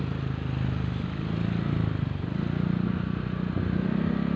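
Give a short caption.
Motorcycle engine running while riding. The engine note dips and climbs again a few times and holds steady in between.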